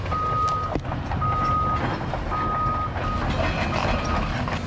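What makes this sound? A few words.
excavator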